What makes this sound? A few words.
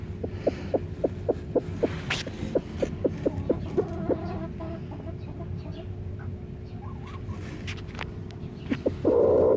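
chicken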